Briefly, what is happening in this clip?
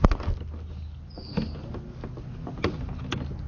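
Knocks, clicks and rattles of a coiled transducer cable being handled against a plastic kayak hull.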